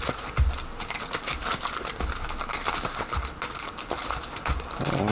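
Trading cards handled and shuffled by hand: a run of light, irregular clicks and flicks of card stock, with a few soft low thumps.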